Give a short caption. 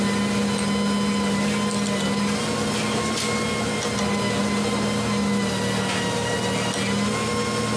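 Hand tools clinking against metal bolts and the concrete floor while a motorcycle's crash bar mounting bolts are loosened and removed: a few sharp clinks.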